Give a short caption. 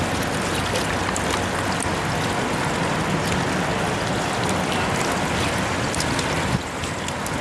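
Shallow creek water running and splashing as chum salmon thrash their way upstream in the shallows.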